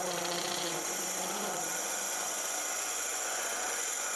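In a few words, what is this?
wood lathe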